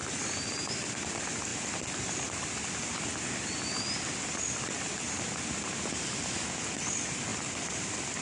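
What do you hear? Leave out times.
Heavy monsoon rain falling on floodwater: a steady hiss with scattered drop ticks.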